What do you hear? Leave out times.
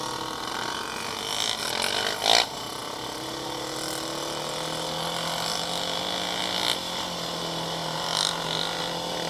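Quad bike engine running under load on a rough dirt trail, its pitch rising and dropping with the throttle, over steady wind and gravel noise.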